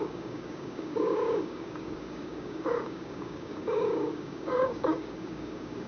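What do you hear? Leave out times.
Cats meowing back and forth.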